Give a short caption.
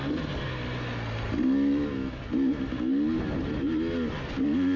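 GasGas EC300 single-cylinder two-stroke dirt bike engine revving up and down in quick bursts, heard from the rider's seat.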